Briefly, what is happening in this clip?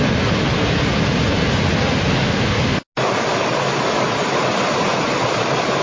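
Large waterfall's heavy, steady rush of falling water with a deep low end.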